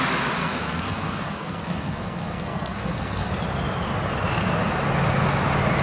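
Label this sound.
tractor engine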